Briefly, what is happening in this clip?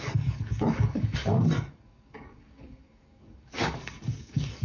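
A beagle digging and pawing at a fleece pet bed, its paws scuffing and rustling the fabric in two spells.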